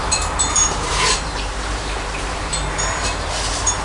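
Small chime-like metallic tinkling, a few brief high ringing notes early on and again about three seconds in, over a steady low hum, with a short scrape about a second in.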